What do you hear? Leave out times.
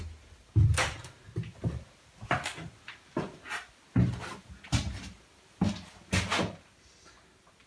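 Footsteps on wooden floorboards: a string of irregular thuds and knocks.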